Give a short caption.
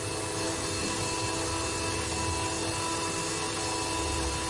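Scroll saw running steadily with an even motor hum, its reciprocating blade cutting through a sheet of acrylic.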